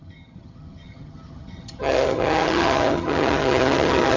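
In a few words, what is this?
train horn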